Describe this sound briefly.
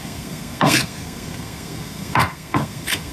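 Kitchen knife slicing an onion on a wooden chopping board.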